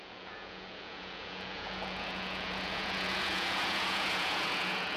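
Taiwan Railways R-series diesel-electric locomotive pulling into the station alongside the platform: a steady engine hum with running noise that builds and is loudest about three and a half seconds in as the locomotive passes close by.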